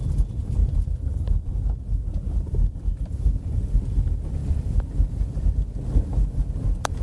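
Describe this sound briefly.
Car driving: a steady low rumble of engine and road noise heard from inside the cabin.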